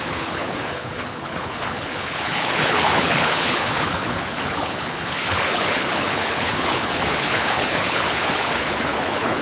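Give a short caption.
Sea waves washing in and drawing back.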